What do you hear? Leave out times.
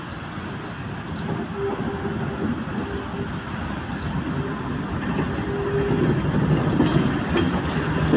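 Class 08 diesel shunter's English Electric six-cylinder engine running as it moves a GWR autocoach slowly past at walking pace, growing louder as it approaches. The coach's wheels click over the rail joints.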